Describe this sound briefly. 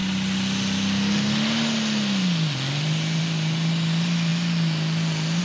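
Limited pro stock pulling tractor's turbocharged diesel engine running flat out under load.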